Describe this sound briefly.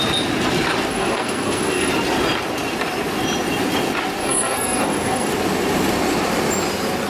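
Older green articulated tram pulling away and rolling over track points at a street junction.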